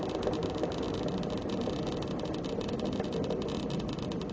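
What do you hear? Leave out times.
Homebuilt electric apple grinder, a belt-driven poplar drum studded with stainless steel screws, spinning down: a steady whirring hum that slowly fades as the drum coasts toward a stop.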